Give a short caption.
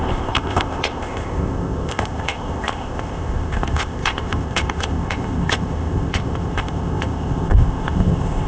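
A steady low outdoor rumble with many irregular sharp clicks and ticks scattered through it; no guitar playing yet.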